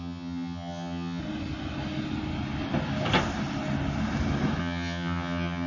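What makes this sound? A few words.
excavator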